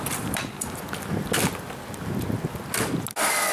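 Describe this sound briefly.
A run of sharp clicks and knocks.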